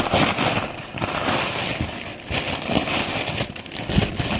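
White tissue paper crinkling and rustling irregularly as hands unwrap it, with many small sharp crackles.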